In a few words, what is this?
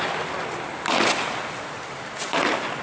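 fireworks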